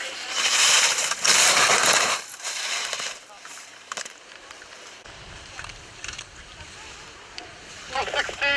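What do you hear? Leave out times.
Ski edges scraping and hissing on snow as slalom racers carve past, heard as a few short loud swishes.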